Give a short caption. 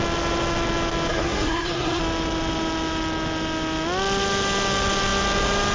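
A model flying wing's motor and propeller, heard from the on-board camera: a steady whine over wind rush.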